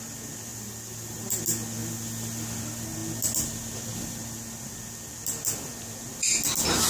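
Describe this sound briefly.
Computer pointer clicks while the user switches browser tabs.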